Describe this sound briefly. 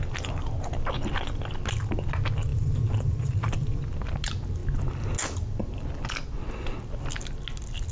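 Close-miked chewing and biting of rotisserie chicken, with many small wet mouth clicks as meat is pulled off the bone and eaten.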